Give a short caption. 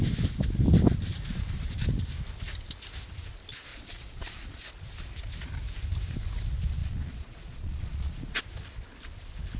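Horses moving about and feeding close to the microphone: hoof steps on wet snow and mud, scattered sharp clicks, and uneven low swells of sound.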